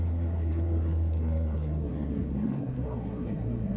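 Engine and road noise heard from inside a moving vehicle: a loud, low drone whose pitch shifts in steps as the engine changes speed.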